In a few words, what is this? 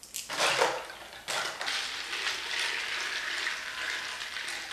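fizzy drink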